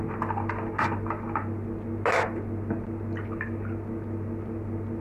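A few light clicks and clinks of a glass vinegar bottle and a small drinking glass being handled, with a brief splash about two seconds in as grape vinegar is poured from the bottle into the glass.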